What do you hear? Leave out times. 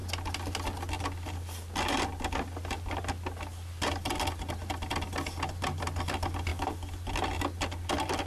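Hands handling the plastic casing and trays of a Canon all-in-one printer, with many small irregular taps and clicks and a few louder knocks. A steady low hum runs underneath.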